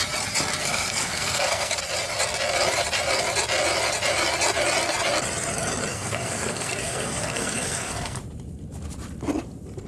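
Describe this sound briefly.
Ice auger boring a fishing hole through lake ice.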